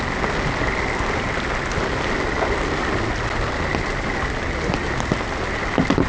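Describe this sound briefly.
Steady rain falling, with a faint, steady high-pitched trill in the background.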